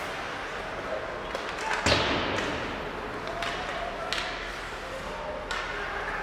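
Ice hockey game in a rink: sharp clacks of sticks and puck, with a loud thud about one and a half seconds in and another sharp crack near the end, over a murmur of spectator voices.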